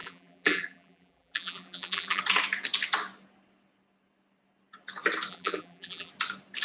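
Fast typing on a computer keyboard in quick runs of keystrokes, with a pause of about a second and a half midway before the typing resumes.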